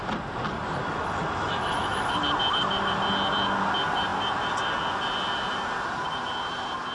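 Car alarm tones repeating on and off, starting about a second in, over loud steady city noise.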